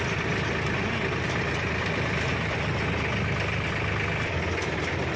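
Diesel tractor engine running steadily as the tractor drives along, heard from the driver's seat close to the engine and exhaust stack.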